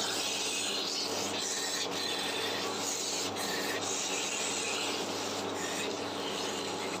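Silicone spatula scraping and stirring thick olive pickle around a non-stick pan, a rasping rub that comes in repeated strokes as the pickle cooks down.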